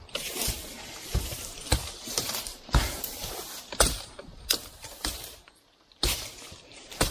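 Machete chopping through undergrowth, about ten sharp strikes half a second to a second apart, with rustling and crackling of cut foliage between them and a short pause near five and a half seconds in: the brush is being slashed to clear ground.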